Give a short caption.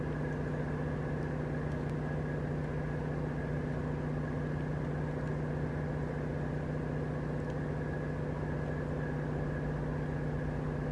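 Steady low mechanical hum made of several fixed tones, like an engine running at idle, with no change in pitch or level.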